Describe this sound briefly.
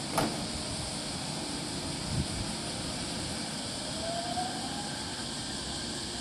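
JR West 225 series electric train pulling away from the platform.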